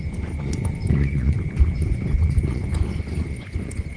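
A cat licking and lapping water off its wet paw, soft irregular wet sounds over a low rumble.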